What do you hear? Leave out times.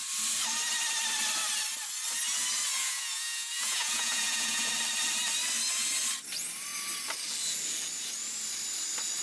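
Electric hand planer running and shaving a timber beam, its whine wavering under load.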